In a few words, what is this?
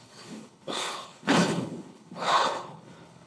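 breathing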